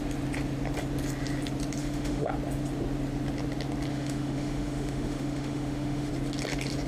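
Small clear plastic zip bags crinkling and rustling as they are handled and opened, in light scattered rustles with a denser burst about six and a half seconds in. A steady low hum runs underneath.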